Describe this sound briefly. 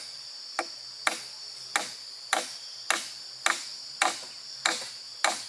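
Steady, high-pitched insect drone.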